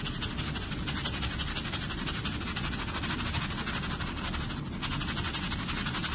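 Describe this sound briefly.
Fine white powder being sifted through a plastic mesh sieve, with a quiet, fast, steady rasping of powder through the mesh.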